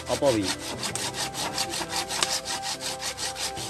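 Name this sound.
hand saw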